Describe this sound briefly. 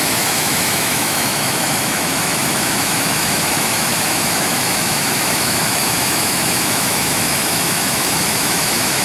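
Waterfall in heavy flood, its water rushing in a steady, even roar.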